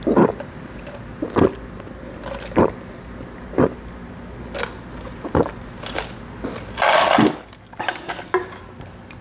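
A person gulping down iced Mountain Dew in one go, loud swallows about once a second. About six and a half seconds in comes a louder breathy burst, followed by a few light clicks.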